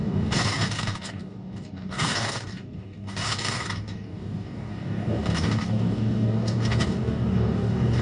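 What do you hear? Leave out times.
Steel chains of a chain hoist clinking and rattling in about seven short bursts as the hoist is worked, over a steady low hum.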